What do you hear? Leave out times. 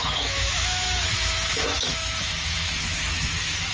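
Chicken and bamboo shoot frying in a black wok with a steady sizzle, while a metal spatula stirs and scrapes the pan, giving scattered sharp knocks against the metal.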